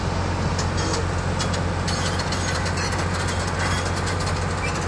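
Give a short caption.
Cat hydraulic excavator's diesel engine running steadily under load as it lifts and swings a hanging concrete panel.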